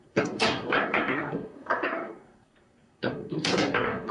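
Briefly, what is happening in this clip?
Foosball table in play: clusters of sharp knocks and thuds as the hard ball is struck by the plastic figures and rebounds off the table, with brief pauses between bursts.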